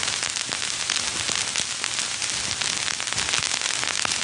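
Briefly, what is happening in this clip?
Steady static hiss dotted with frequent faint pops and crackles, like the surface noise of old film or a worn record.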